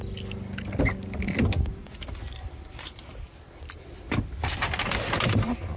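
Audi A3 driver's door being opened: two sharp latch clicks about half a second in and again just under one and a half seconds in. Rustling and light knocks follow near the end.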